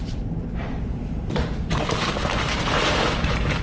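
Plastic mailer bag crinkling and rustling as a cardboard box is pulled out of it, with a single knock about one and a half seconds in and the rustling growing louder in the second half.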